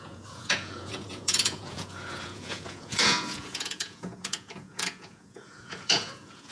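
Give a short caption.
Socket ratchet clicking and metal tools clinking as the caliper bracket bolts on a rear disc brake are undone.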